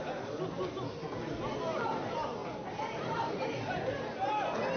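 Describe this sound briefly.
Indistinct voices calling and chattering across an outdoor football pitch during play.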